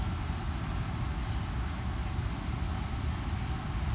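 A steady low rumble with faint hiss under it, and a brief soft rustle right at the start.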